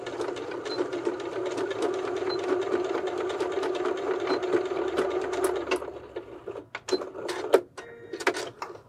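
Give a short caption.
Electric domestic sewing machine running at a steady speed, a fast even stream of needle strokes, stitching back and forth beside a zipper coil to lock a zipper stop.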